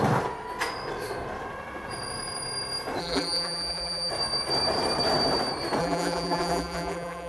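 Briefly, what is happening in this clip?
Automated side-loader garbage truck working its hydraulic arm over the engine's running.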